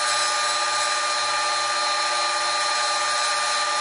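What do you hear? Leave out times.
Wet tile saw running with a steady high whine as its water-cooled diamond blade cuts a round glass bottle.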